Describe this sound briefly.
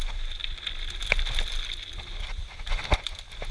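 Mountain bike descending a dirt trail, heard from a camera mounted on the bike: a steady rush of wind on the microphone and tyre noise.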